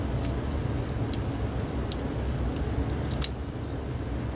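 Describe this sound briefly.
A steady low hum of room noise with a few light clicks and ticks as the cordless handset's LCD screen and circuit board are handled and fitted together.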